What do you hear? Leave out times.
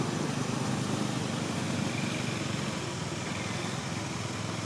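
Steady outdoor background noise.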